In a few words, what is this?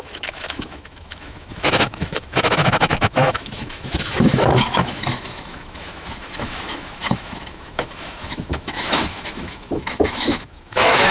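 impact driver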